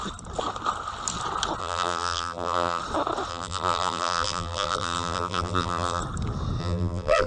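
Water splashing and sloshing beside a kayak as a large fish thrashes and is scooped into a landing net, with small clicks and rattles of gear. Near the end there is a short, loud, high-pitched cry.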